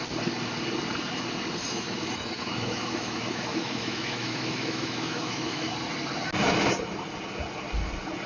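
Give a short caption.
Oster food processor pulsing frozen bananas with peanut butter and coconut cream into a thick banana ice cream.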